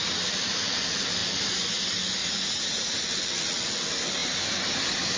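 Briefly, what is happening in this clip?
Twin Garrett TPE331 turboprop engines of a Hindustan-228 (licence-built Dornier 228) running as the aircraft taxis past, giving a loud, steady high-pitched hiss.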